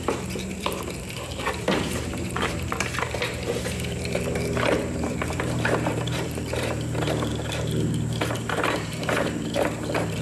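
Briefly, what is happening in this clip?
Scattered light clicks and plastic knocks as the air filter and its black plastic cover are refitted and screwed down on a Kohler Courage 20 engine, over a faint steady hum.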